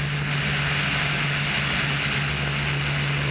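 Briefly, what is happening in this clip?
Wolf Pitts Pro aerobatic biplane's engine and three-blade propeller running steadily, with small shifts in pitch as it manoeuvres. Wind rushes over the microphone of a camera mounted outside on the wing.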